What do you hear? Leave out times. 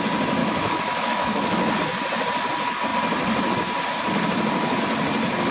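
Eurocopter AS350B-2 AStar helicopter running on the ground with its rotors turning. The Turbomeca Arriel turboshaft gives a steady high whine over the even rush of the main rotor.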